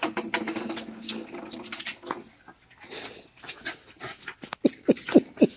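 Two dogs, a beagle and a fluffy white dog, play-fighting: scuffling and small clicks, then a quick run of short, falling yelps about five seconds in.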